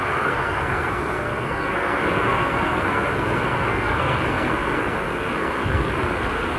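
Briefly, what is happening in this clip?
Jet engine noise from a landing Boeing 777-300ER's GE90 turbofans.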